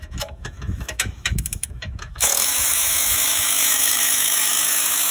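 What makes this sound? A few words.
power ratchet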